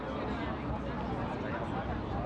Brückenstraße, Mannheim - Summernight in Mannheim, Alte Feuerwache
Muddling ourselves through all the other guests, we finally could catch some places in this open-air-cafe. The we ordered our drinks in this warm summernight.
13 August 2016, 21:49